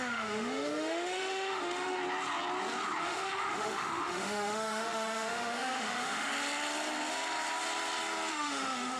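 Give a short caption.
Drift cars' engines revving up and down repeatedly as the cars slide sideways through a corner, with tyres squealing and skidding.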